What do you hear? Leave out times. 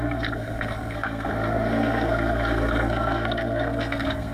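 Radio-controlled bait boat's motor running steadily, heard from on board with water splashing against the hull close by. The low hum dips briefly a few times.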